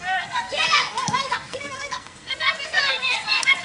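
Women footballers shouting and calling to one another across the pitch, several high voices overlapping in short calls, with a single dull thump about a second in.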